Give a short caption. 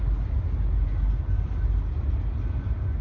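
CSX intermodal freight train's double-stack container well cars rolling past, a steady rumble of wheels on rail. A faint high squeal comes and goes several times.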